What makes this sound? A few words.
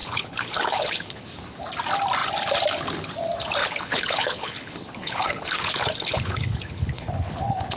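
water splashing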